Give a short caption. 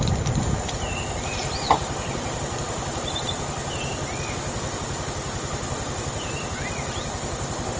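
Steady high-pitched insect drone, typical of cicadas or crickets, with frequent short bird chirps over a low rumble.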